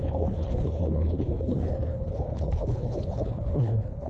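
A hooked smallmouth bass splashing at the water's surface close to the bank as it is reeled in, over a steady low rumble of wind on the microphone.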